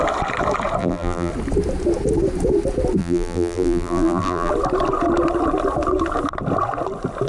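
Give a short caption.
Underwater sound picked up by a camera submerged on a coral reef: a steady, muffled wash of water dotted with many small clicks and crackles.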